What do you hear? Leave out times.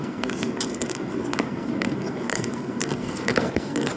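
Raw basmati rice being chewed, the dry grains cracking between the teeth in an irregular stream of sharp little crunches.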